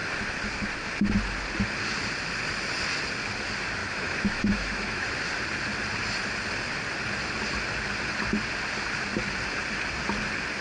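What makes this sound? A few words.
river rapids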